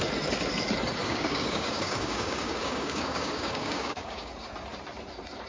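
Aristo-Craft G scale live steam 0-4-0 tank engine running on the track with its train of freight cars, wheels rumbling and clicking over the rails. The sound drops suddenly about four seconds in.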